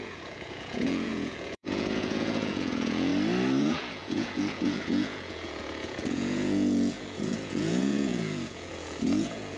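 2023 Beta X-Trainer 300 two-stroke dirt bike engine revving up and down in short repeated throttle bursts under load. The sound cuts out for an instant just under two seconds in.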